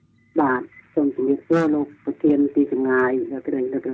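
Speech: a call-in listener's voice over a phone line, starting about half a second in after a faint steady high tone.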